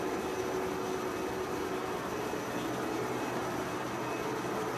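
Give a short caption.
Steady hum of stopped electric trains idling at a station platform: their cooling fans and auxiliary equipment run continuously, with several held tones over an even whir.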